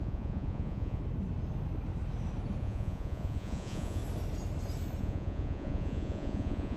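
Freight train of autorack cars rolling past at a level crossing: a steady, loud rumble of wheels on the rails, with a faint high squeal of the wheels about four seconds in.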